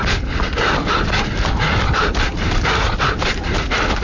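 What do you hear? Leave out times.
Hard panting breaths of a running effort.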